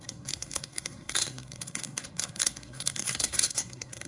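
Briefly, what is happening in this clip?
Plastic instant-ramen seasoning sachets being handled and opened.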